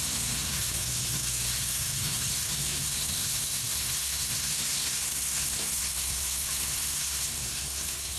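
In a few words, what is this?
frying meat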